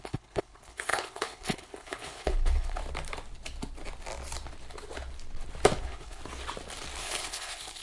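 Cardboard snack-cake box being opened and its cellophane-wrapped zebra cakes pulled out and handled. A few clicks of the box tab come about a second in, then loud, continuous crinkling of the plastic wrapper starts about two and a half seconds in, with a sharp snap near six seconds.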